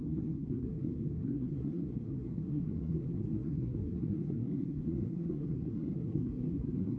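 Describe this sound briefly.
Aircraft cabin noise in flight: a steady, unchanging low rumble of engines and airflow heard from inside the plane.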